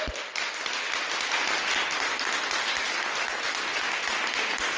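Audience applauding: the clapping breaks out suddenly and then keeps up steadily.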